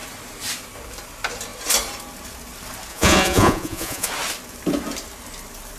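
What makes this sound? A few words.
metal bowl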